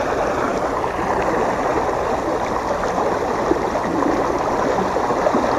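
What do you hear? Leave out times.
Water rushing steadily out of a river's water-gate outlet and churning into the river, a constant rush of noise.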